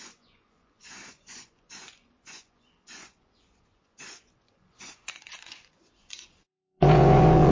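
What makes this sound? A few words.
sanding disc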